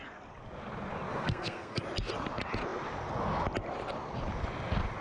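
Whitewater rapids rushing loudly around a kayak, with paddle strokes splashing and many short, sharp spatters of spray through the rush.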